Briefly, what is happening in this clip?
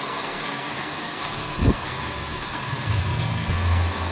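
Steady running hum in a water-filter plant room.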